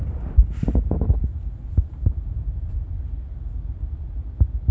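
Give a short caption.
Popcorn popping.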